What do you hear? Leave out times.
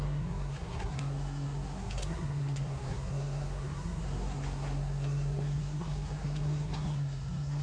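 Jeep engine running steadily at low speed on an off-road trail, a constant low hum, with scattered clicks and knocks over it.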